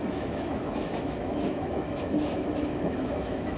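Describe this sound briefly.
Passenger train rolling along the track, heard from the rear of the train: a steady rumble of wheels on rail.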